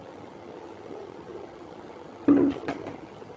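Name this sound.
bucket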